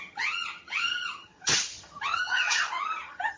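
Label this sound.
bang snaps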